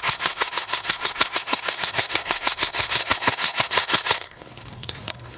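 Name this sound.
airsoft gun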